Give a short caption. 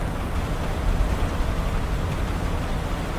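A car driving on a wet highway in rain, heard from inside the cabin: steady road rumble and tyre hiss.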